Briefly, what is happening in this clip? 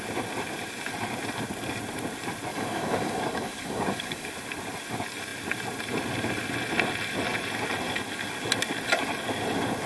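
Continuous riding noise picked up by an action camera on a bike.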